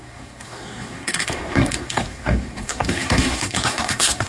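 A utensil stirring thick mashed potatoes in a stainless steel pot, with quick clicks and scrapes against the pot, getting faster and louder in the second half. The potatoes are being beaten, with a duck egg yolk going in.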